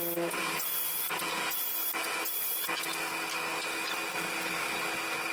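Sped-up workbench handling sounds: light clicks and three short rustling scrapes as tools and small parts are moved about, over a faint steady hum. A louder hum drops away about half a second in.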